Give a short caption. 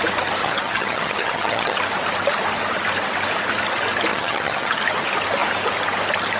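Steady rushing of a flowing stream, with a few faint small clicks over it.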